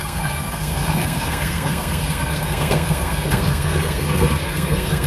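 Water running steadily from a kitchen tap into a sink.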